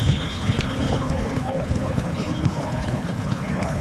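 Footballs being kicked on a grass training pitch: a few irregular dull thumps of boot on ball, most of them in the first second, with indistinct players' voices in the background.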